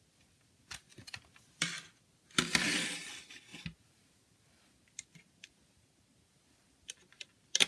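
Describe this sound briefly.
A plastic CD jewel case being handled and opened: scattered sharp clicks and taps of hard plastic, with two short scraping rustles.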